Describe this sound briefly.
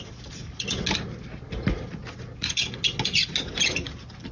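Small plastic clicks, taps and scratchy rustles as the parts of a Microsoft IntelliMouse Optical are handled and fitted back together: the circuit board and cable go into the red plastic shell.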